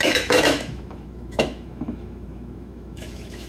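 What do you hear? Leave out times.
Food being prepared at a kitchen counter: scattered clinks, taps and knocks of plastic containers and a spoon as food is scooped into a blender cup.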